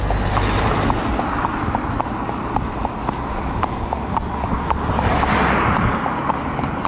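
Cars overtaking a horse and rider close by on a narrow asphalt road: engine and tyre noise with a low rumble swells as one car goes by fast and fades, then a second swell near the end as another passes. The horse's hooves clip-clop on the asphalt underneath.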